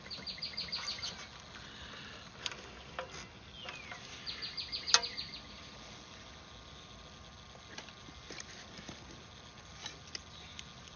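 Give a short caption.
Insects chirping in short pulsed trills that come back a few times, over a low steady hum. Scattered clicks come from hands working among wires and terminals.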